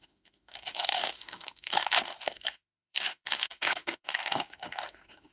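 Foil wrapper of a Topps baseball card pack being torn open and crinkled by hand, in a run of crackly bursts with a short pause in the middle.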